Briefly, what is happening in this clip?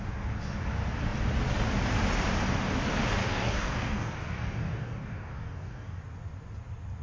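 A vehicle passing on the highway.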